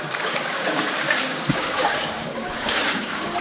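Water running through a narrow rock tunnel channel, with splashing that swells every second or so as someone wades through it.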